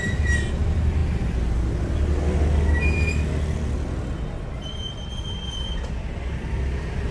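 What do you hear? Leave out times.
Busy street traffic, with motorcycle and car engines running as they pass and several short vehicle horn toots.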